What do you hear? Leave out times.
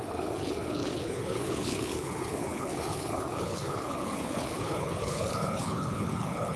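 A power tool's motor running steadily as an asphalt speed bump is shaved down. Its pitch dips and rises over and over.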